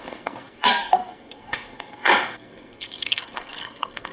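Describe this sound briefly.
Juice poured from a bottle into ribbed glass tumblers.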